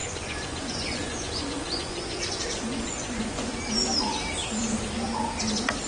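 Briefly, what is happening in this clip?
Outdoor ambience of many short bird chirps and calls over a faint, steady, high insect hiss.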